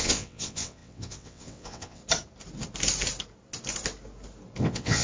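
Thermal transfer ribbon being threaded by hand through the rollers and lever of a manual date coding machine: irregular light clicks and rustles of the plastic ribbon and metal parts being handled.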